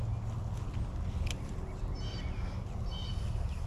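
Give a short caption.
A shovel digging into soft, loose compost, with irregular scrapes and knocks as the blade cuts in and the soil is tossed aside.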